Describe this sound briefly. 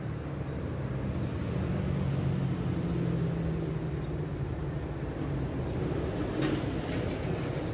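Steady low mechanical hum of a running machine or motor.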